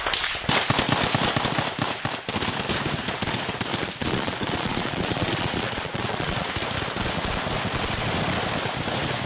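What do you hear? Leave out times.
Intense automatic small-arms gunfire in a firefight.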